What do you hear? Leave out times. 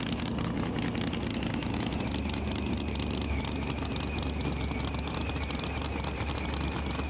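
Drag car engines at the starting line running with a deep steady drone and a thin high whine.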